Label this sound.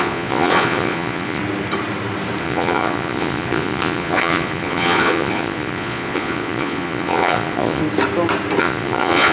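stirring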